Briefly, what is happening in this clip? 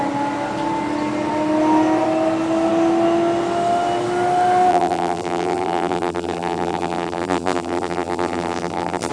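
JR Kyushu 813 series electric train's inverter-driven traction motors as it pulls away.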